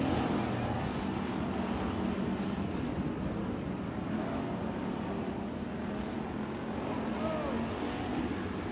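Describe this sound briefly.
A pack of hobby stock race cars running on a dirt oval, their engines loud and revving up and down over and over as they go through the turns and down the straights.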